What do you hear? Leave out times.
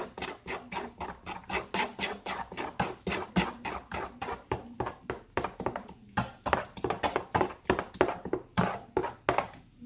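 A metal spoon stirring and beating thick handesh batter in an aluminium saucepan.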